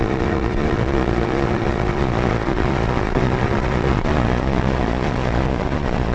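Loud wind rush over the microphone and the Benelli Leoncino 500's parallel-twin engine running at motorway speed in sixth gear. A steady engine tone climbs slightly in pitch, then fades out about four seconds in.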